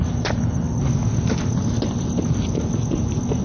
Footsteps Running buzzing light alley park calm night edlarez vsnr
calm night Running Footsteps with rubber shoes buzzing light alley at park edlarez vsnr
buzzing-light, Footsteps, rubber-shoes, light, night, buzzing, alley